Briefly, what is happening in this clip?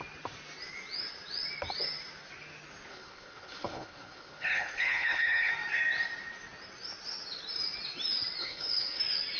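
Several wild birds calling: many short, high chirps that sweep downward, repeated in runs.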